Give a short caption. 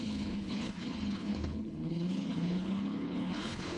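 Dodge Challenger Hellcat's 6.2-liter Hemi V8.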